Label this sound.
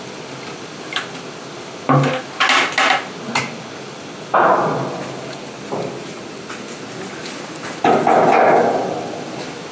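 pouring liquid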